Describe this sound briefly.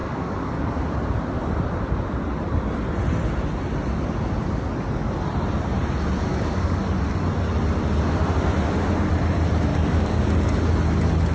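Road traffic on a wide city street.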